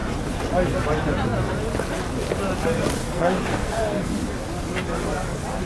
berlin, maybachufer: wochenmarkt - the city, the country & me: market day
windy spring day, a walk around the market
the city, the country & me: april 12, 2011